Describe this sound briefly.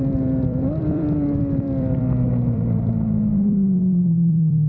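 Inline-four superbike engine accelerating hard through the gears.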